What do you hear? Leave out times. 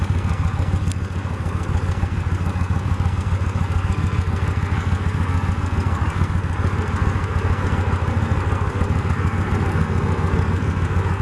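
2004 Yamaha V-Star 1100's air-cooled V-twin idling steadily through its stock exhaust pipes.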